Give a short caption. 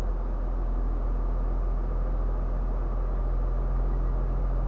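Scania R450 truck's 13-litre inline-six diesel running steadily under way, heard inside the cab as a low drone with road rumble.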